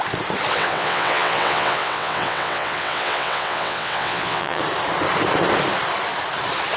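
Surf washing onto the beach in a steady rush, with wind buffeting the microphone.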